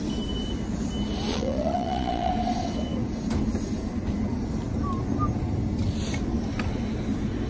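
Metro-North M7A electric train standing at the platform, its equipment giving a steady electrical hum. A high, broken beeping tone sounds over the first three seconds while its doors close.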